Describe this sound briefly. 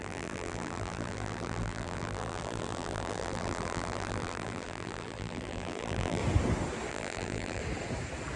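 Small waves washing up onto a sandy beach, with wind rushing over the microphone.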